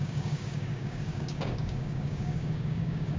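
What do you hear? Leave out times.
A steady low engine hum, like a large vehicle idling.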